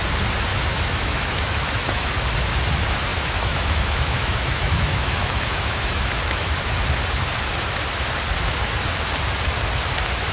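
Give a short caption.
A steady, unchanging hiss like rain, with a low rumble beneath, serving as the noise bed that masks subliminal affirmations.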